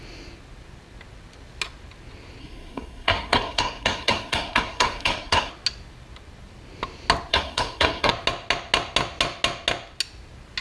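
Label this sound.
hammer tapping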